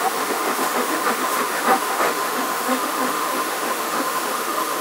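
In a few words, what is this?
breathing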